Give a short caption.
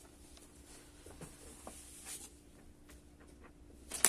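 Paper catalogue pages being handled and turned: faint rustling with a few sharper page flicks.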